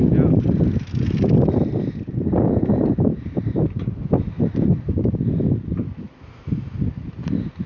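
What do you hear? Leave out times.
Wind buffeting the microphone of a camera carried on a moving bicycle, a loud uneven low rumble.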